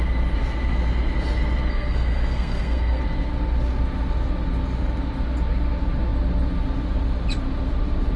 三民區, Kaoshiung City - KMRT
from Aozihdi station to Kaohsiung Main Station